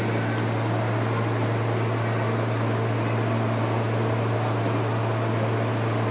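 Steady low hum and drone inside an R160 subway car as it draws to a halt and stands at a station platform, with no change in pitch or level.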